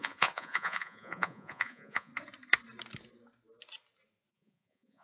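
Clicking clatter of a computer keyboard, irregular sharp keystrokes several a second that stop about three and a half seconds in.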